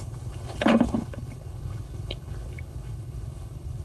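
A hand splashing in shallow muddy water, one brief loud splash about a second in, then a few faint ticks over a steady low rumble.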